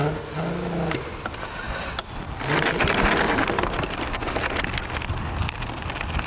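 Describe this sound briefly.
Two-motor Pi electric bike rolling away across a concrete floor and out through a doorway.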